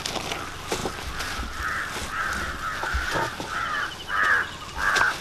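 A crow cawing repeatedly, about six harsh caws in a row, with a few light taps in the background.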